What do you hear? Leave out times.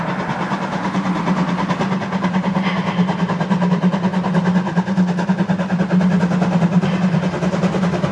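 Narrow-gauge steam train running past with its coaches, a steady low rumble of wheels on the rails with clicking over rail joints.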